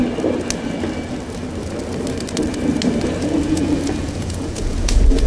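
Bonfire crackling: a low, steady rustle of burning wood with a few sharp, separate pops.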